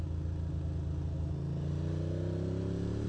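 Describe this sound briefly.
2006 Ducati Monster 620's air-cooled L-twin engine running under way.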